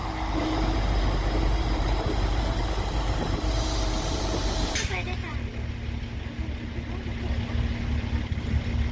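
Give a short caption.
Locomotive-hauled passenger train passing at low speed, its coaches running by with a steady low rumble of wheels on the rails and a few steady tones.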